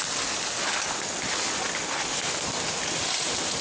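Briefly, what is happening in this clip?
Steady outdoor background hiss with irregular soft rustles and clicks, scattered throughout, from close handling and movement.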